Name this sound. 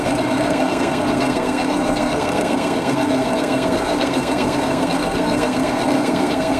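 lathe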